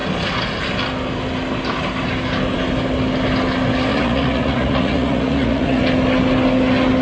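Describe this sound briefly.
Combine harvester running in the corn.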